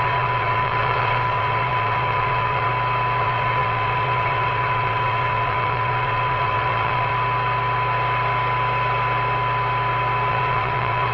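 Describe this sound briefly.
Moonraker Minor II CB radio's speaker sounding a steady 1 kHz test tone buried in receiver hiss, with a low hum under it. A weak signal-generator test signal is being fed in near the receiver's sensitivity limit for a 20 dB SINAD measurement.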